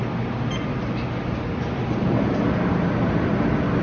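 Treadmill running with a person on it: a steady motor and belt rumble that gets a little louder about halfway through.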